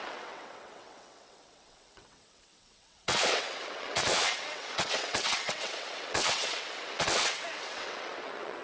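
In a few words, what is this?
rifle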